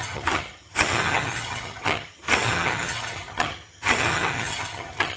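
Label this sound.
snowmobile engine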